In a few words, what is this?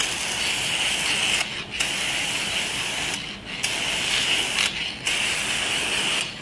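spray can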